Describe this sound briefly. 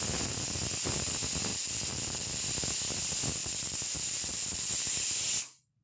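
Stovetop pressure cooker whistling: steam shrieking and hissing out past the weighted whistle on the lid as the cooker reaches full pressure on a high flame.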